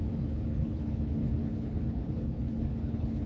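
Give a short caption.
Steady low rumble with a constant hum underneath.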